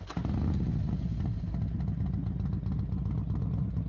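Loud motorcycle engine running with rapid, even firing pulses, starting about a quarter second in.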